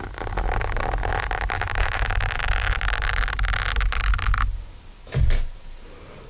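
Dress pins being worked and pulled through a foam microphone windscreen right at the microphone: a close, scratchy scraping and rustling of foam with fine clicks for about five seconds. Then comes one soft thump and a few faint touches.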